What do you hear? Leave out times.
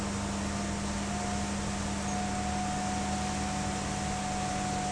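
Interior drivetrain sound of a New Flyer DE60LFR diesel-electric hybrid articulated bus with an Allison EP50 hybrid drive, running as the bus drives.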